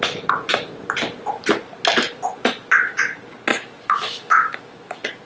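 A boy beatboxing: a rapid, uneven string of mouth clicks and pops.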